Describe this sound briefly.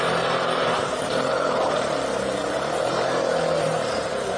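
Small motor vehicle's engine running and revving, its pitch rising and falling, as it drives through floodwater over a steady wash of churning water.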